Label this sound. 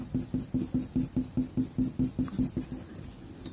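colour pencil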